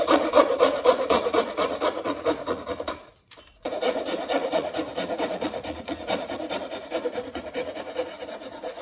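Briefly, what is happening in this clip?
A coping saw with a thin blade cutting across the grain of a wooden board to clear the waste between box-joint fingers. It goes in quick rasping strokes, several runs of them broken by short pauses.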